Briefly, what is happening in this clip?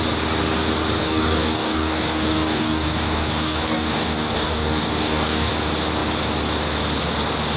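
Steady high-pitched chorus of insects such as crickets or katydids.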